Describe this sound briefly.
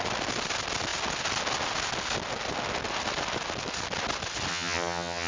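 Wind rushing over the microphone of a camera on a moving motorcycle.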